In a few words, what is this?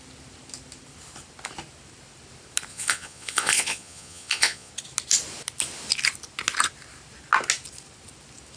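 glitter pouring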